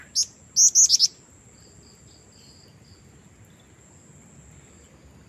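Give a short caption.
Female black-winged flycatcher-shrike (jingjing batu) calling: soft high chirps come again and again.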